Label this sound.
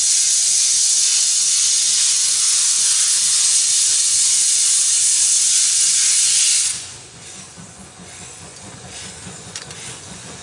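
steam train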